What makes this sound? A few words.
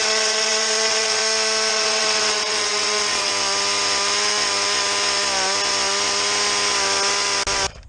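chainsaw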